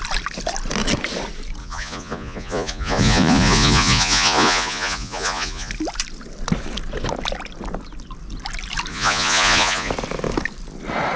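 A hooked bass thrashing and splashing at the water's surface beside a float tube as it is played in and scooped into a landing net. The splashing is loudest about three and a half seconds in and again about nine and a half seconds in.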